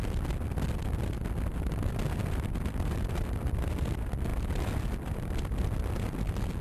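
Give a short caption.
Loud, steady wind buffeting the microphone from a moving vehicle, over a low rumble of engine and road noise.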